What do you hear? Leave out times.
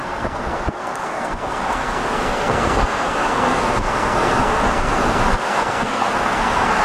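Steady road and tyre noise with wind rushing past, heard from inside a moving car.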